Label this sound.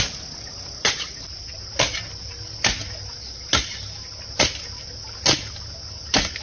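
hand tool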